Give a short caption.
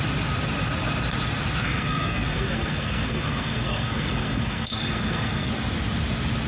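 Outdoor ambience: a steady low rumble with a faint steady high hum, faint distant voices, and a few sharp clicks.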